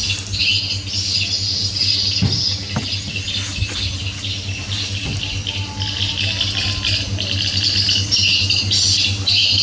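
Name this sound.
insects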